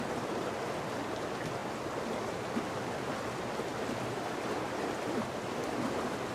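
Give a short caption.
Shallow mountain stream running over rocks: a steady rush of water, with a few light splashes from a person wading and working her hands in the water.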